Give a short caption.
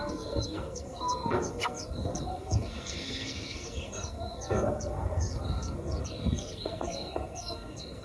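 Small birds chirping.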